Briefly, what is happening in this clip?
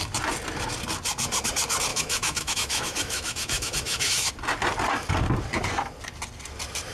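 Emery cloth rubbed by hand around the inside of a wheel-bearing bore in a metal hub housing.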